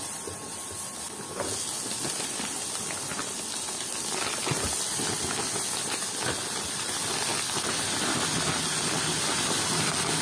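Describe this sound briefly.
Food sizzling as it fries in a pan, a steady hiss with a few knocks.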